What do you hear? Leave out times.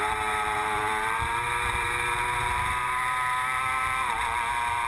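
Yamaha R6 race bike's inline-four engine at high revs, heard onboard with wind rush.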